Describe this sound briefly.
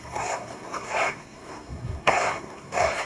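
Spatula scraping round a pan while stirring a thick ground masala paste.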